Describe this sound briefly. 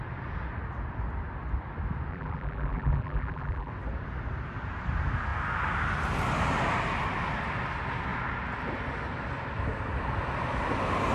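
Road traffic.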